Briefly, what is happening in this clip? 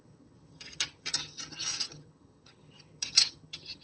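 Hands handling and setting down small decorative objects, including seashells: scattered light clicks and taps with rubbing and scraping in between.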